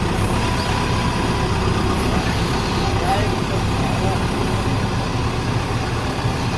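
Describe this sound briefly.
JCB 3DX backhoe loader's diesel engine running steadily under load while the backhoe digs a trench.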